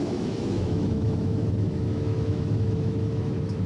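A motor running steadily at an even pitch, a constant hum over a low rumble and a wash of noise.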